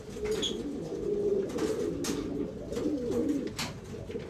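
Many Cuban buchón pigeons cooing at once in a loft, a steady overlapping murmur of low warbling coos. A few short, sharp sounds break in during it.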